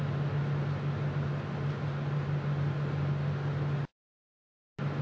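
Steady blower hum and airflow of a laminar flow safety cabinet. It drops out to dead silence for just under a second about four seconds in, then resumes unchanged.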